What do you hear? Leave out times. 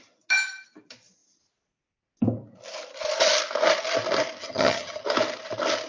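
Kitchen utensils clinking and ringing against a metal tray and bowls as roasted leek is added to a salad.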